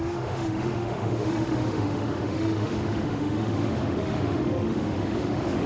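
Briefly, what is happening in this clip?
A pack of sport modified race cars running laps on a dirt oval, the engines' note rising and falling as they circle.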